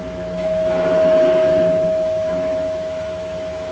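A single steady high tone, held for several seconds. It swells a little about a second in and stops just before the end.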